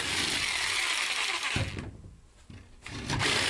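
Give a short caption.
Corded Black & Decker jigsaw cutting through OSB sheathing, its blade buzzing through the board. It runs in five long stretches, with four short stops between them.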